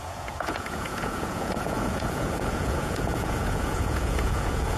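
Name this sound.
wind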